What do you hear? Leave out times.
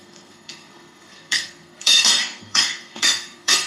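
Metal forks and spoons clinking and scraping against glass bowls and plates while eating, in irregular clusters of sharp clinks, with a faint steady hum underneath.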